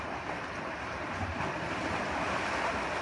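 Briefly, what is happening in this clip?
Ocean surf washing in over rocks at the mouth of a sea cave.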